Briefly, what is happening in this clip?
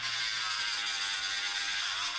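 Electric nail grinder running with a steady hum while it is pressed against a dog's nail: several short grinding touches.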